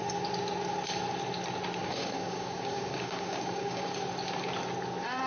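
Two eggs frying in oil on a flat pan: a steady sizzle with a few sharp pops scattered through it, over a steady low hum.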